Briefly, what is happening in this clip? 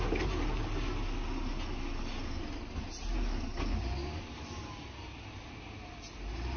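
Diesel engines of heavy bulk cement tanker trucks pulling up a steep dirt climb.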